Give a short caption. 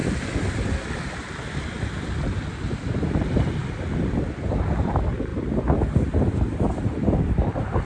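Wind buffeting the phone's microphone, rising and falling unevenly, over the noise of a city street.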